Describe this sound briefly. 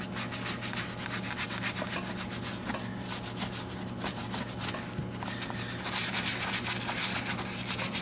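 Soft horsehair brush scrubbing a leather shift boot lathered with leather cleaner: rapid, continuous brushing strokes working the suds into the leather, over a steady low hum.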